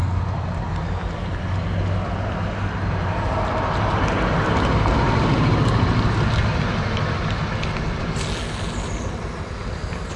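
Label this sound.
engine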